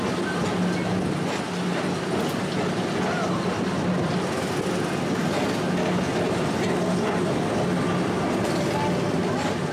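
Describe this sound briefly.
Tomorrowland Transit Authority PeopleMover car rolling along its elevated track: a steady low hum under a continuous rumble, with a few faint clicks.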